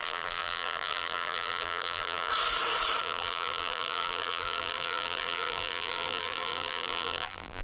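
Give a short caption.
Ice auger drilling a hole through lake ice.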